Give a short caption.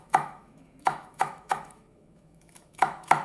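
Sakai Takayuki Damascus gyuto kitchen knife chopping a green vegetable on a wooden cutting board. Each stroke gives a sharp knock of the blade against the board.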